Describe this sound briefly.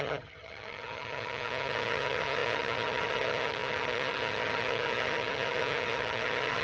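Cordless drill running in its high-speed gear, spinning a 12 V DC motor used as a generator into a heater load. It labours under that load.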